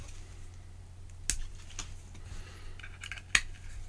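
Small plastic cable connectors and a pocket-sized plastic LED controller box being handled and plugged together. There are single sharp clicks about one and a half and two seconds in, then a quick run of clicks near the end, the loudest just before it ends.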